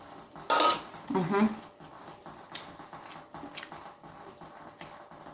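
Bare hands squeezing and breaking up soft, warm cooked rice, part sticky rice, to cool it: faint squishing with a few light scattered clicks.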